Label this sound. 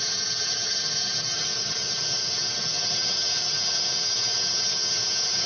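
Tesla coil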